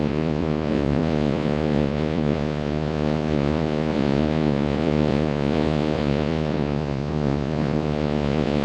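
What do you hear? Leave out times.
Steady wind buffeting the microphone on the open deck of a moving tour boat, over the rush of bay water.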